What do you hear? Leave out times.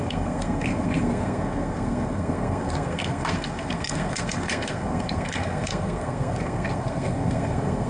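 A cat eating bonito flakes: quick clusters of small crisp clicks and crunches from its chewing, coming in three short bursts with pauses between.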